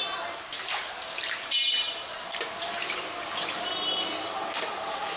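Wet clicks, taps and drips as raw small river fish are handled on a plastic plate, with a sharp knock about one and a half seconds in. A few short, high-pitched calls sound in the background.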